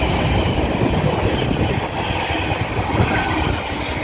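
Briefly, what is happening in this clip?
Class 66 diesel-electric freight locomotive.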